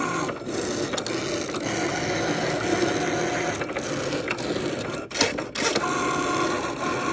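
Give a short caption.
Cricut cutting machine cutting, its motors whirring as the blade carriage travels and the mat feeds.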